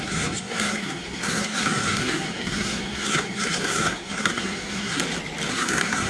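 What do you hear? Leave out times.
Spinning reel being cranked to retrieve a lure: a faint, uneven whirring and ticking of the reel, repeating with each turn of the handle.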